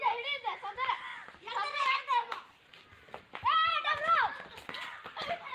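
Children's voices shouting and calling out during an outdoor game, in three bursts with a short lull in the middle.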